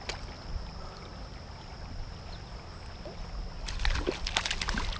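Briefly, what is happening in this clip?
A hooked trout splashing and thrashing at the surface as it is brought into a landing net.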